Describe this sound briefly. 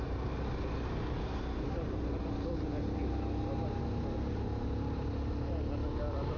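Motorcycle engine running steadily at cruising speed, about 32 km/h, heard from the rider's position, with heavy low wind rumble on the camera microphone. The sound is loud and unbroken.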